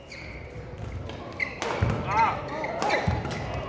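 Badminton rally: a few sharp racket hits on the shuttlecock and footfalls in the second half, with short squeaks of court shoes on the floor, over a murmur of voices in the hall.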